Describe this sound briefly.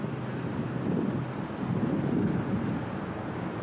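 Outdoor noise of wind buffeting the microphone, with faint, indistinct voices in the background.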